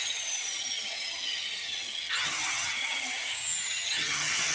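Handheld electric circular cutter cutting a wooden board. Its high motor whine slowly falls in pitch, then jumps back up sharply twice, about two and three and a half seconds in.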